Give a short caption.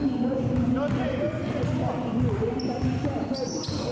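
A basketball bouncing on a hardwood gym floor during a pickup game, with players' voices echoing in the large hall.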